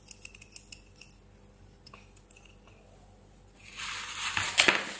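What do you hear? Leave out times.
Light clicks and clinks of small metal planetary gears being handled in a cordless drill's plastic gearbox housing.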